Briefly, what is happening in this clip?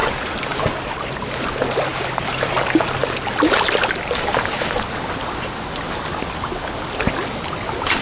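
Footsteps on a sandy bank littered with dry twigs, with scattered sharper snaps and cracks. Under them, a faint steady wash of small waves lapping at the water's edge.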